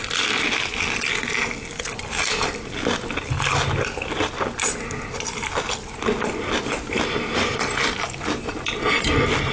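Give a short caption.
Close-miked chewing of deep-fried breaded shrimp.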